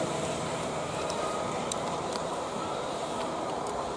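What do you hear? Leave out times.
Class 450 Siemens Desiro electric multiple unit pulling away from the platform, its running noise fading steadily as it draws off down the line.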